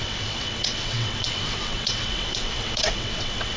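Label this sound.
computer clicks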